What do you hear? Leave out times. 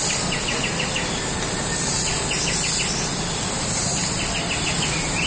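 Insects calling.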